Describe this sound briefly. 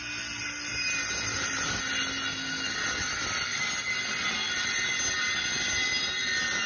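Cordless DeWalt circular saw running steadily as it rips a long cut through a plywood sheet, with a constant motor whine.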